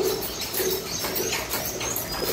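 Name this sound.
bird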